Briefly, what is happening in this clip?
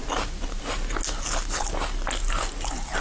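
Close-miked eating: a person biting and chewing small orange pieces, a steady run of crisp little clicks and crunches.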